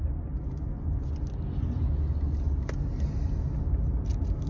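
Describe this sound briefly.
Steady low rumble of a car heard from inside the cabin.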